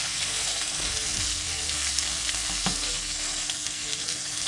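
Hanwoo ribeye steak and pieces of rib cap sizzling in butter in a hot frying pan: a steady, even frying hiss, with one small knock about three seconds in.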